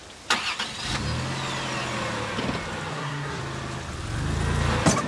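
Car engine started: a sharp click about half a second in, then the engine catches and runs steadily, swelling louder as it is revved near the end, with another sharp click about five seconds in.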